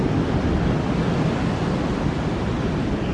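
Steady rushing noise with no distinct sounds standing out from it.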